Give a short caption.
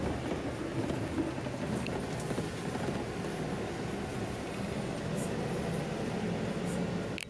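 Steady rumble and rattle of a Scania K410 double-decker coach on the move.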